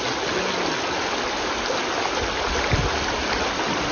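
Shallow river water running steadily over rocks and stones, with a low thud about three seconds in.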